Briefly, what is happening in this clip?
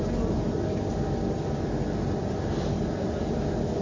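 Steady running noise inside a Kawasaki Heavy Industries C151 metro train car in motion: a constant low rumble of wheels and running gear with a faint steady hum.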